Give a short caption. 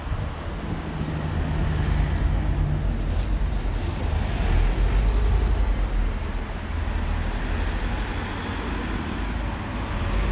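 Road traffic.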